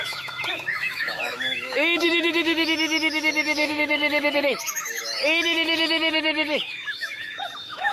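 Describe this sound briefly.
Several caged white-rumped shamas (murai batu) singing at once, a dense mix of rapid chirps, trills and whistles.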